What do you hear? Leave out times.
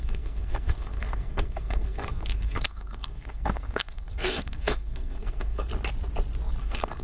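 Close-up eating sounds of a person biting and chewing a soft dark bread bun: wet mouth noises with irregular crackles and sharp clicks, over a steady low hum.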